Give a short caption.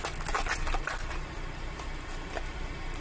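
A deck of tarot cards being shuffled by hand.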